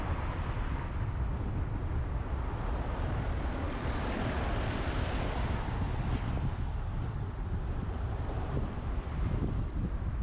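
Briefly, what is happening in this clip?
Steady wind rush and road noise on a bicycle-mounted camera while riding, with passing traffic.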